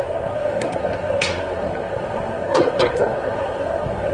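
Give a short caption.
1938 Singer 31-15 industrial sewing machine with its electric motor running at a steady hum.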